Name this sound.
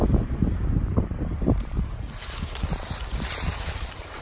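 wind noise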